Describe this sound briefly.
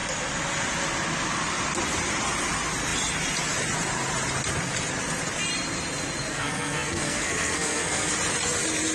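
Steady roadside traffic noise.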